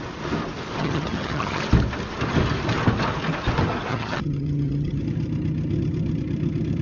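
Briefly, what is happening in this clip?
Small boat's outboard motor running steadily.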